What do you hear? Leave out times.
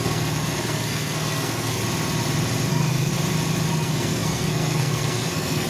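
Diesel engine of a Hino Dutro water tanker truck idling steadily.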